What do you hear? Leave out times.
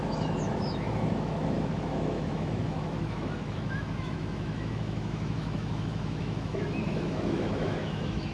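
A steady low mechanical drone, like a motor running in the background, with a few short high chirps over it.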